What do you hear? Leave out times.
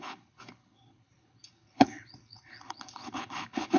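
Long kitchen knife slitting whole brinjals crosswise for stuffing, the blade rasping through skin and flesh and scraping the hard surface beneath in quick repeated strokes.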